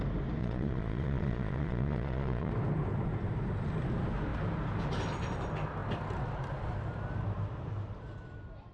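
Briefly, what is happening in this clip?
Gerstlauer bobsled roller coaster train running along the steel track, with a steady loud rumble from the wheels.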